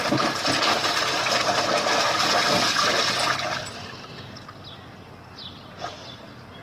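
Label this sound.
dog splashing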